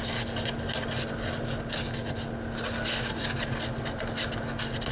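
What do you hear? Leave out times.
Fingers pressing and smoothing a card stock panel onto a small card box: faint rubbing and rustling of the card.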